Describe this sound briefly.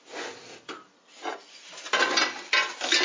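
Cookware clattering and scraping as pans are pulled from the drawer under the oven and a cast-iron griddle is set down on a glass-top electric stove.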